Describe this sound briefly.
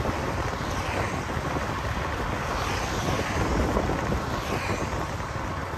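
Steady road and wind noise from a moving vehicle in street traffic, with other vehicles passing by several times, each falling in pitch as it goes past.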